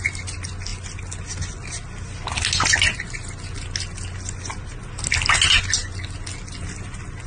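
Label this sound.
duck dabbling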